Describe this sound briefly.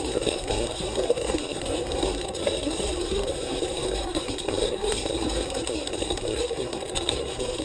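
Steady rolling noise of a road bike on asphalt, picked up by a handlebar-mounted camera: tyre and wind noise with occasional small rattles and clicks from the bike.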